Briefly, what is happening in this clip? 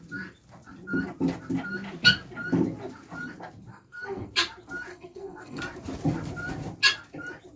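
Birds calling.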